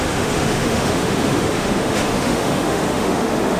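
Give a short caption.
Ocean surf breaking and washing up the beach, a steady rush of water with wind buffeting the microphone.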